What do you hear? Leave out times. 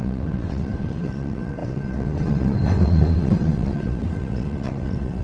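Freight train's intermodal well cars rolling past.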